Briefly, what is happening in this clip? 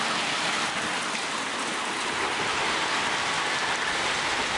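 Heavy summer hail, stones about the size of quail eggs, pelting down on pavement and parked cars: a steady, dense rattle of countless impacts, much like a downpour.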